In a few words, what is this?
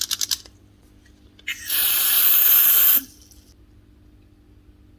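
aerosol spray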